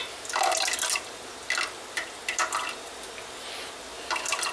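Cabbage cooking liquid dripping and splashing back into a pot as a small strainer is dipped in and lifted out with leftover shredded red cabbage, in several short, irregular bursts.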